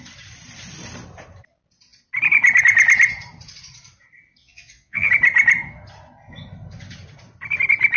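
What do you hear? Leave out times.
Yellow-vented bulbul singing a long, rapid run of chattering, bubbly notes.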